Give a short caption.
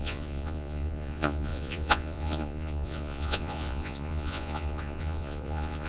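Eating in a car: scattered light clicks and scrapes of utensils in takeout salad containers, with chewing, over a steady low rumble of the car idling.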